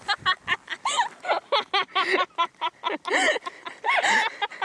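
A girl laughing hard in quick, repeated bursts of giggling, with brief gaps between runs.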